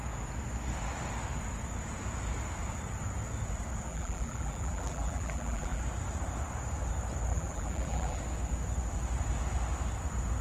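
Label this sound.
freight train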